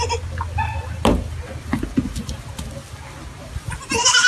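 Baby pygmy goats bleating: a couple of faint short bleats in the first second, then one loud, high, wavering bleat near the end. A single sharp knock comes about a second in.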